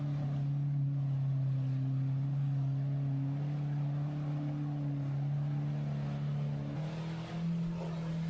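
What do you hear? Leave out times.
Off-road pickup truck's diesel engine held at steady high revs under heavy throttle.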